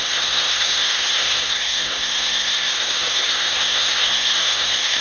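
Flour-coated chicken pieces deep-frying in hot oil in a wok: a steady, even sizzle.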